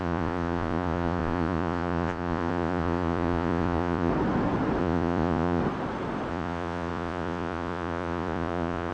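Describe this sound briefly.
Steady rushing of water spilling over a low weir and across the rocks below it.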